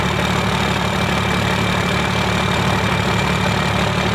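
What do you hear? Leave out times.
Turbo diesel engine of a rat rod running steadily, mostly at idle.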